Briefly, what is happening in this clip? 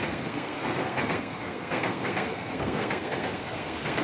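Level-crossing warning bell ringing with rapid, evenly repeated strikes.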